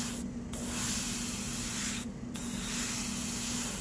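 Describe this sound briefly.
Airbrush spraying paint.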